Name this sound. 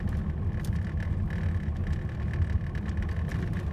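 diesel engine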